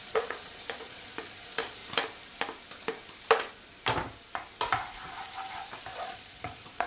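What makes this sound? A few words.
frying pan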